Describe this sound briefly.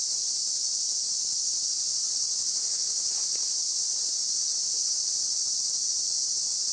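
Steady, high-pitched insect chorus buzzing without a break.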